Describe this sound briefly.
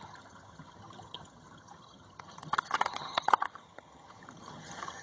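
Small lake waves lapping against a rocky shoreline: a low, steady wash.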